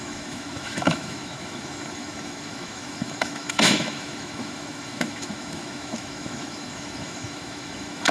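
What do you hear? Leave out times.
Dead branches being snapped for a campfire: ten or so sharp woody cracks at uneven gaps.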